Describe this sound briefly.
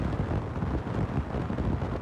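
Heavy wind buffeting the microphone of a motorcycle riding at about 100–110 km/h, with the engine and tyre noise underneath. The rush is steady and even, with no breaks.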